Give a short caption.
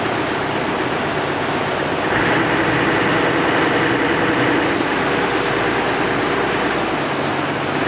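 Water taxi's engine running steadily under way, a low droning note over a rush of wind and water; the note shifts a couple of times.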